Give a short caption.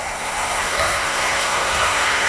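Handheld hot air gun switched on.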